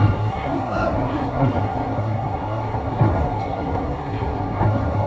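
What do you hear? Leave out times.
E233 series 3000 subseries electric multiple unit running at steady speed on the Yamanote freight line. A steady rumble and wheel-on-rail noise comes through.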